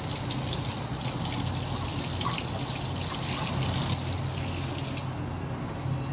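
Kitchen tap running onto hands rubbing a zucchini under the stream, water splashing into the sink. The splashing thins out about four and a half seconds in.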